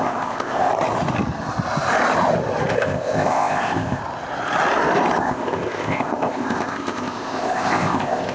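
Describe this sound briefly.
Skateboard wheels rolling on the concrete bowl.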